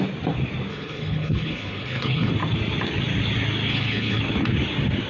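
A mains plug is pushed into a power strip with a sharp click, followed by a few more clicks and knocks of handling, the loudest near the end. A steady low hum runs underneath.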